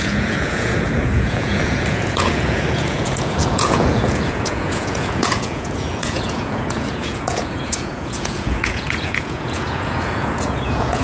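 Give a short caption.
Pickleball rally.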